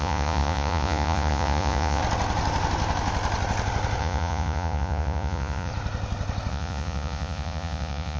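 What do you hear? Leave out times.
Two-wheel power tiller's single-cylinder diesel engine running steadily under load as its rotary tiller churns the soil, a fast, even chugging.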